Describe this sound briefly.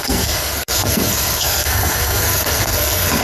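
Spinach and chicken rolls deep-frying in hot oil in a kadhai: a steady sizzle.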